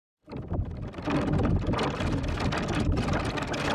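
Heavily distorted, effects-processed logo audio: after a brief gap of silence, a loud, dense, noisy rumble with a steady low hum underneath.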